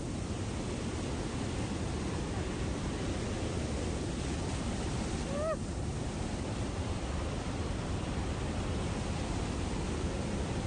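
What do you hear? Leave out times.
Loud steady roar of Niagara's falling water crashing onto the rocks and the wooden walkway at the Cave of the Winds.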